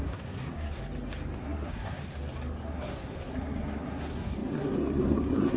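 Stick arc welding on steel: the electrode's arc crackling and buzzing over a steady low hum, getting louder about four and a half seconds in as the arc runs hot and throws sparks.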